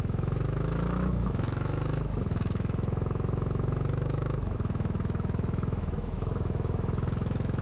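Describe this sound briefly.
Yamaha SR400's single-cylinder four-stroke engine through a Goods tapered-cone slip-on muffler, heard from the rider's seat.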